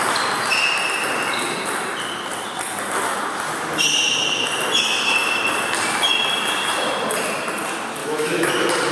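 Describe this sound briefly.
Table tennis balls striking bats and tables in rallies.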